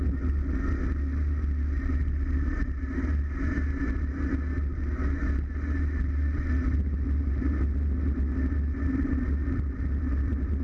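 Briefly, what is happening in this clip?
Wind buffeting the microphone of a bike-mounted camera during a fast road-bicycle descent: a loud, steady low rumble with road noise over it and no break.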